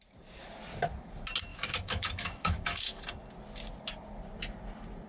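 Steel combination wrench clicking and clinking on engine bracket bolts as they are snugged up. A quick run of sharp metallic clicks comes about a second in, then a few scattered ones, over a low rumble of handling noise.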